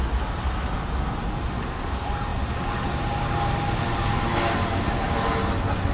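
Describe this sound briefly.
Steady street noise.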